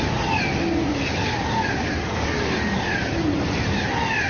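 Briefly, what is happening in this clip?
Pendolino high-speed electric train running through the station at speed.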